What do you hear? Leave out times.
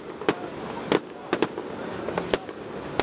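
Aerial fireworks display.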